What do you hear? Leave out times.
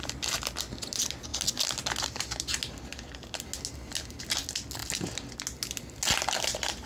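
Foil wrapper of an Upper Deck Credentials hockey card pack crinkling and tearing as it is peeled open by hand: a run of quick, irregular crackles.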